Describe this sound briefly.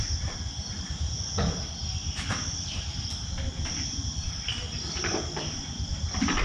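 A steady chorus of crickets, trilling at two high pitches without a break. A few faint clicks and knocks and a low rumble sit underneath.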